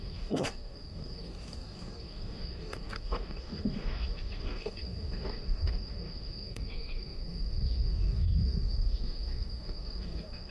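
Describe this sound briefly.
Steady, high-pitched insect drone.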